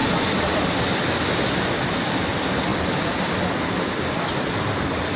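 Fast-flowing floodwater of a swollen river rushing in a steady, unbroken noise.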